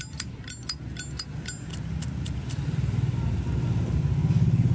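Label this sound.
lighter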